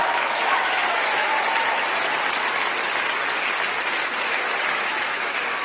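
A large audience applauding, the clapping slowly fading.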